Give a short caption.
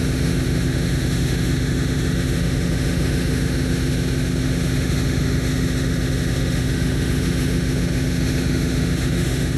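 Steady drone of an engine-driven irrigation pump running without a break, under the even hiss of water spraying from a Nelson P150 big-gun sprinkler.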